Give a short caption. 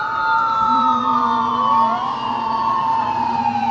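A pack of SUPER GT race cars on the formation lap, engines running at low pace with repeated quick rev blips and gear changes, getting louder as the field comes round.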